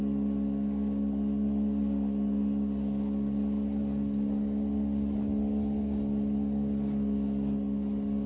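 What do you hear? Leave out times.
A small boat's outboard motor running with a steady hum, with water rushing past the hull.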